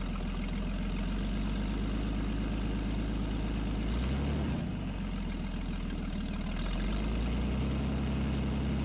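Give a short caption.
Chevrolet 250 straight-six boat engine idling.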